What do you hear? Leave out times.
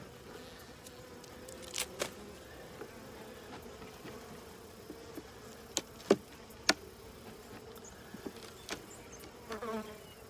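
Honeybees buzzing over an open hive, a faint steady hum, with a few sharp clicks and taps of a metal hive tool against the wooden frames.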